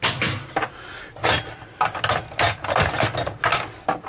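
Irregular sharp clicks and knocks of plastic covers and metal chassis parts of a flat-screen LCD monitor being handled and worked at during its teardown.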